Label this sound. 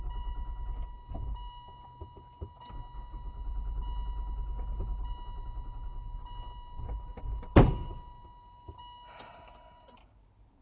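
car starter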